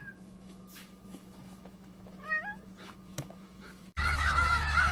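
Mostly near silence with faint clicks; about two and a half seconds in, a cat gives one short, quiet meow. Near the end, louder sound cuts in with a flock of geese calling.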